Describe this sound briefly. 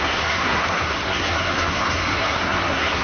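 Container freight train hauled by an electric locomotive passing close by: steady rolling rumble and clatter of the wagon wheels, with a high wavering wheel squeal all the way through.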